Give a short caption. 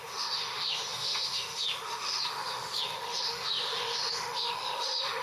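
A flock of small songbirds chirping and twittering continuously, many short, quick, high calls overlapping with no pause.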